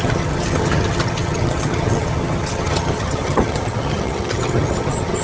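MAN TGX semi-truck's diesel engine running at low speed, heard from inside the cab as a steady low hum, while the truck turns around. A sharp click sounds right at the start.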